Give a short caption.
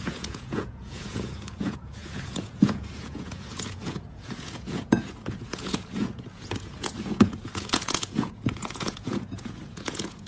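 Hands pressing and kneading thick slime, making many small irregular clicks, pops and squishes.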